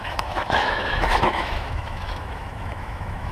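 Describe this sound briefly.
Wind rumbling on the microphone.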